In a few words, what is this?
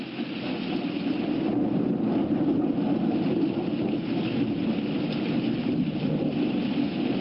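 thunderstorm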